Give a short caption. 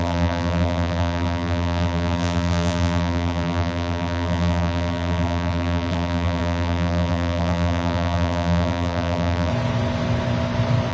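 Microwave oven running with a steady, even hum while reheating vegetables.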